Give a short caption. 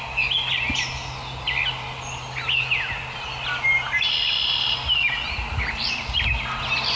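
Songbirds chirping and singing, with a wild turkey gobbler gobbling in the distance.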